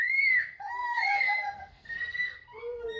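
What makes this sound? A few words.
scream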